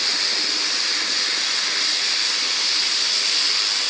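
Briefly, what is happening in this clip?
U.S. Coast Guard HC-130J Hercules running its four turboprop engines while taxiing slowly: a steady propeller drone of several low tones under a high turbine hiss.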